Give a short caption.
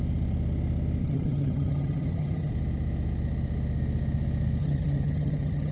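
Indian motorcycle's V-twin engine running steadily at low road speed, its even low engine note the loudest thing throughout.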